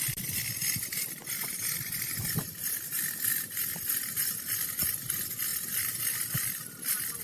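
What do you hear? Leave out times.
Stick arc welding.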